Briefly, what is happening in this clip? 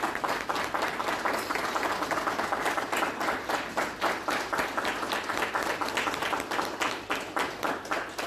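Audience applauding.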